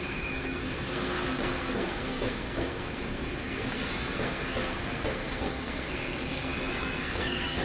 大甲火車站, 大甲區大甲里 - At the station platform
At the station platform, Train arrived